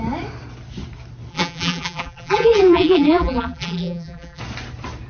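A young child's high-pitched voice vocalizing for about a second midway, with a few sharp knocks and clicks of toys around it.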